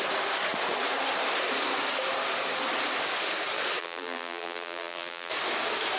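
Pool water sloshing and splashing as a toddler is pulled through it, over a steady rush of water in an echoing indoor pool hall. Two slightly louder splashes come about a second in and about four seconds in.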